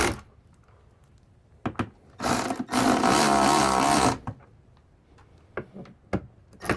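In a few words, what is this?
electric ratchet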